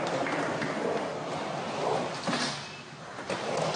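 Skateboard wheels rolling across a concrete bowl, with a few sharp clacks of the board in the second half.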